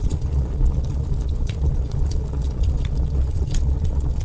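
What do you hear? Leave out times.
Steady low rumbling noise with scattered sharp crackles and clicks over it.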